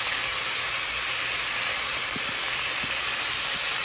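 Ground beef, chorizo, green pepper and onion sizzling in a stainless steel skillet on the stove, a steady frying hiss.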